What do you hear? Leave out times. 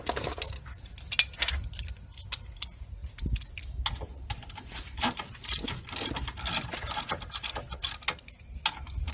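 Ratchet wrench and socket clicking in quick runs while backing out the 17 mm caliper bracket bolts.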